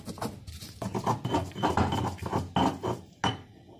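A stone pestle grinding garlic in a volcanic-stone molcajete: a run of irregular scraping and knocking strokes of stone on stone that stops about three and a half seconds in.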